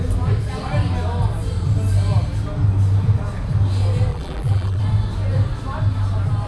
sonntags morgens um 10:00 Uhr - akustische hochstimmung in der von zwei gastronomien bestimmten engen kleinen gasse.
soundmap nrw: social ambiences, art places and topographic field recordings
altstadt, hühnergasse